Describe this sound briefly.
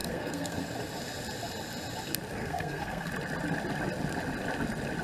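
Underwater ambience heard through a camera housing: a steady rush.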